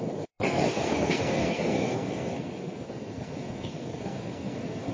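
Steady rumbling background noise over a video-call audio line, cutting out completely for a moment about half a second in.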